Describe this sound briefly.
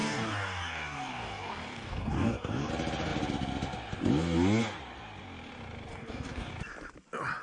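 Dirt bike engine revving up and down over and over as it climbs a loose dirt trail.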